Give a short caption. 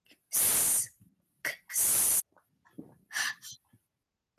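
A girl reciting isolated phonogram sounds one at a time.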